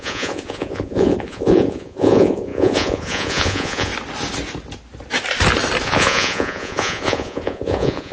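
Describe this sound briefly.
Uneven rustling and scraping as hands work a fabric door storage bag against the plastic door panel, lining it up and pressing it into place.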